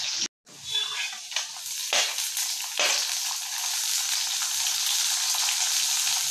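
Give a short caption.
Oil sizzling in a small kadhai on a gas stove as bathua greens are fried, with a couple of clicks of the spoon against the pan.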